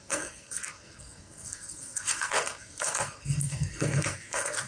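Lenormand cards being gathered and handled by hand: a string of faint, short card slides and taps.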